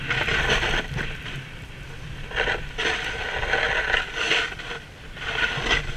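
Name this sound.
snow scraping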